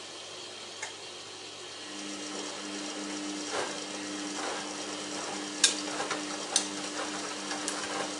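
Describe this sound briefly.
Samsung Ecobubble WF1804WPU front-loading washing machine tumbling its load in the cold main wash. A steady motor hum comes with water and laundry sloshing and clicking in the drum.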